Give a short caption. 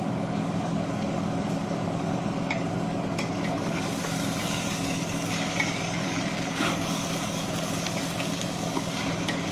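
Rice frying in an aluminium pot, turned over with a steel spatula: scraping and light sizzling with small ticks of metal on metal, over a steady low hum.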